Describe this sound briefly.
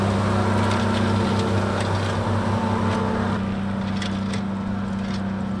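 Fendt 718 tractor's six-cylinder diesel running steadily under load as it pulls a forage wagon picking up grass.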